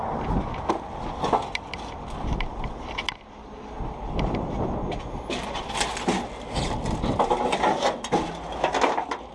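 Irregular clanks, knocks and rattles of towing rigging gear being handled, over a low wind rumble on the microphone.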